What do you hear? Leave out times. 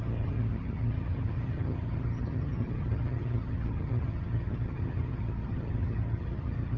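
Narrowboat's diesel engine running steadily under way, a low even drone.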